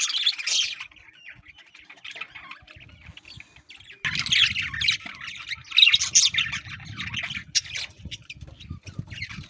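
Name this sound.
budgie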